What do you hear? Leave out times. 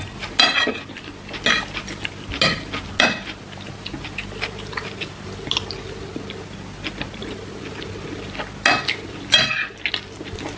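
Metal spoon scraping and clinking against a ceramic plate while scooping rice and sauce, with chewing in between.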